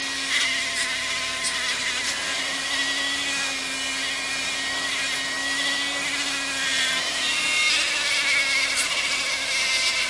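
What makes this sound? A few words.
rotary tool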